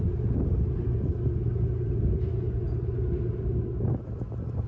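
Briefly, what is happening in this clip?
Ferry's diesel engines running with a steady low rumble, heard on deck.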